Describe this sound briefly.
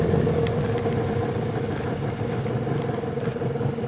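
Small boat's outboard motor running steadily with a low hum, gradually growing quieter.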